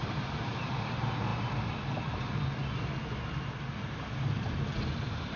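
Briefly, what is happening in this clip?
Steady low rumble of engine and road noise heard from inside a car crawling in heavy city traffic, with car horns sounding.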